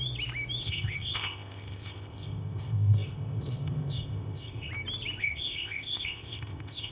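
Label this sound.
bird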